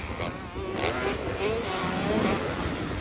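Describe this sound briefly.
Motocross dirt bikes riding the track, several at once, their engines revving up and easing off so the pitch rises and falls again and again.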